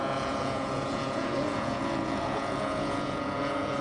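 Engines of large radio-controlled model warplanes flying past together. Several engine notes overlap in a steady drone.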